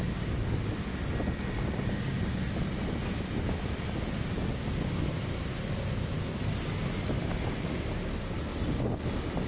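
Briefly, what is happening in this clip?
Steady wind rush on the microphone of a camera riding along on a motorcycle, with the low running of motor scooters in traffic underneath.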